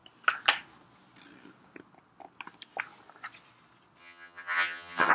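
Page of a hardcover picture book being turned and pressed flat by hand: soft paper rustles and light clicks, with a burst about half a second in and more near the end.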